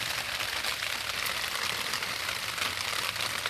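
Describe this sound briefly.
Rain falling steadily: an even hiss with the patter of many small drops.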